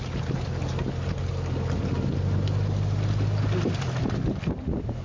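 Jeep Cherokee's 4.0-litre inline-six engine running steadily at low revs while the Jeep crawls over rutted dirt, with a few knocks late on.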